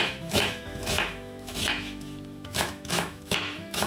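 Kitchen knife dicing an onion on a wooden cutting board: about eight sharp chops, unevenly spaced.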